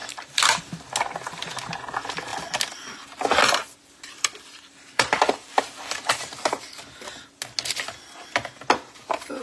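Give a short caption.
Manual hand-cranked die-cutting machine feeding a stack of acrylic cutting plates and a metal die through its rollers, with sharp clicks and knocks as the crank turns and the plates are pulled out and lifted apart.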